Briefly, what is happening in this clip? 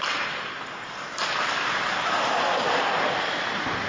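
Ice hockey play: irregular sharp knocks and clacks of sticks and puck against the boards.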